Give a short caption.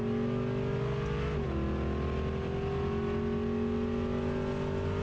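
Turbocharged LS3 V8 accelerating hard, its revs climbing and falling back at each upshift of the Turbo 400 automatic. The later part is heard from inside the cabin.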